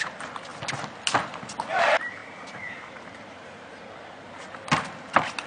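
Table tennis rally: the celluloid ball clicking off rackets and the table in quick succession, about three hits a second, then a short noisy burst and a thin high squeak about two seconds in. After a quieter stretch the clicks start again near the end.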